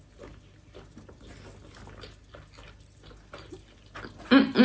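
Close-miked chewing of a soft steamed meat dumpling: faint, irregular wet mouth clicks and smacks. About four and a half seconds in, a loud hummed "mmm" with a gliding pitch breaks in.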